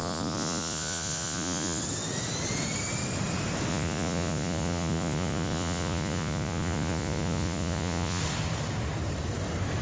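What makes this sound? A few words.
jet engine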